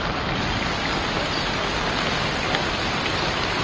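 Steady rushing noise of fast-flowing floodwater in a swollen river, heard through a mobile phone's microphone.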